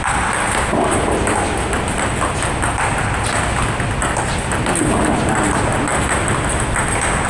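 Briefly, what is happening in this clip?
Celluloid-type table tennis balls being struck by paddles and bouncing on the table, a quick, irregular run of sharp clicks with several balls in play at once.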